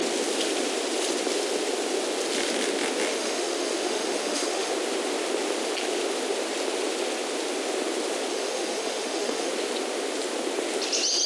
Wind in forest with creaking tree
In this sound recording we hear wind in the forest with a tree that creaks softly
trees, ambience, creaking, ambiance, forest, nature, birds, wind, ambient, birdsong, field-recording, tree